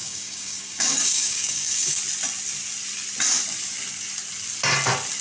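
Cut pointed gourd (parwal) pieces dropped into hot mustard oil in a kadhai, the oil sizzling up sharply three times, about a second in, past the middle and near the end, over a steady frying hiss.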